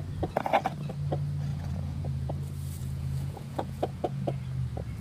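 Broody hen clucking: a steady run of short, soft clucks, about three or four a second, with a louder, harsher call about half a second in.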